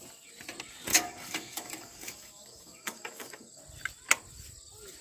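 A few sharp clicks and light knocks from a parked tractor's controls with the engine off, the loudest about half a second in, as the ignition is switched on. A faint, steady high-pitched insect whine runs underneath.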